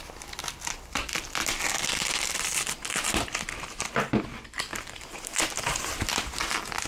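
White plastic packing wrap being crinkled and torn open by hand around a kit part, a string of irregular crackles and short tearing rasps that he calls a very satisfying noise.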